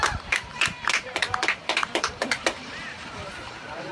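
Hand clapping from sideline spectators, roughly four claps a second with shouts mixed in, cheering a goal; it stops a little under three seconds in.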